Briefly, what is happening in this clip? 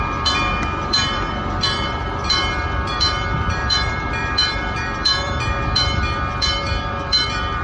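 Electric bell of a railway level crossing ringing its warning steadily.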